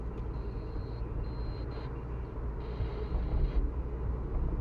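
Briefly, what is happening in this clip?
Car cabin noise while driving: a steady low engine and tyre rumble, heard from inside the car.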